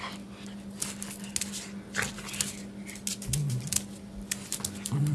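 A dog's claws click and scrape on a concrete floor as it paws and dabs at a curled-up millipede, in a string of quick, uneven taps. Two short low sounds come a little past the middle, over a steady low hum.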